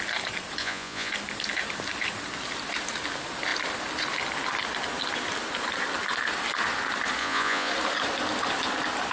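An Appenzeller-cross dog chewing raw lamb meat and a young goat's shank bone, with irregular wet bites and clicking crunches of teeth working through meat and soft bone. One sharp snap about six and a half seconds in stands out as the loudest.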